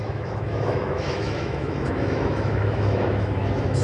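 Grumman TBM Avenger's Wright R-2600 radial piston engine and propeller droning on a low pass, growing steadily louder as the plane approaches.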